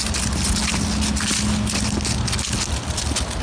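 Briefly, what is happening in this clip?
Footsteps of walking shoes on a dirt path scattered with dry leaves and twigs, a steady run of short scuffs and crackles.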